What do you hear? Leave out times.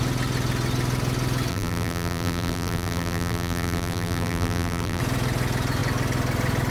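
Ride-on pitch roller's diesel engine running steadily at constant revs as the roller rolls forward, a low, even drone.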